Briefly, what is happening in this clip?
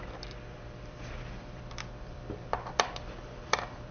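Small clicks and taps of a PH0 Phillips screwdriver working the bottom-panel screws of a laptop, with the screws set down one by one, over a low steady hum.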